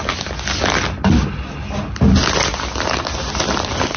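Plastic shipping mailer crinkling and rustling as it is handled and searched, with two dull thumps about a second apart, the first the louder.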